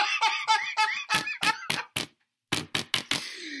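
A man laughing hard for about the first second, then a string of sharp knocks or slaps, a brief silence, a few more knocks and a breath near the end.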